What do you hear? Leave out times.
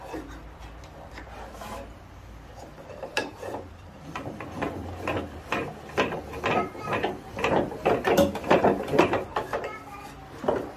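Workbench leg vise being worked by hand: its wooden handle turns the steel screw to move the wooden chop, with scraping and rubbing of wood and screw and sharp knocks, several in quick succession early on and dense rubbing later.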